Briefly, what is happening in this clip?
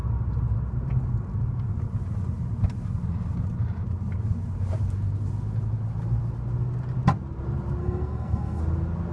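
Ford Fiesta ST's turbocharged engine with a Mountune cold air induction kit, heard from inside the cabin while driving.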